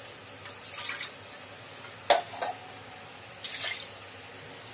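Water poured from a vessel into an aluminium cooking pot of crab curry, in short splashes, with one sharp clink about two seconds in.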